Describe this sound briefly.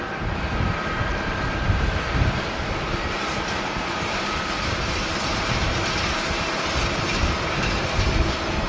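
Boeing 787 airliner landing: its jet engines whine steadily on approach while gusty wind rumbles on the microphone.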